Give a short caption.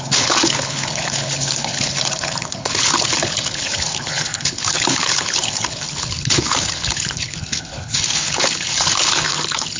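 Dry sand-cement blocks crumbled by hand into a bucket of water: gritty crunching and crackling as the blocks break, with powder and lumps pattering and sloshing into the water.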